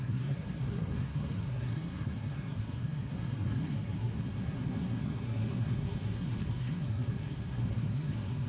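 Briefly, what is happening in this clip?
Steady low rumble of road traffic.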